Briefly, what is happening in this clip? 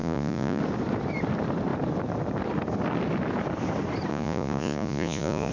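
Wind on the microphone: a steady, loud low noise, with brief dips.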